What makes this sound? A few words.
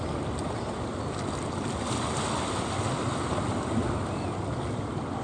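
waves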